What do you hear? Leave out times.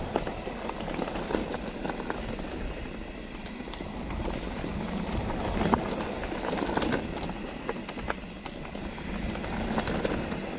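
Mountain bike being ridden over a rough trail.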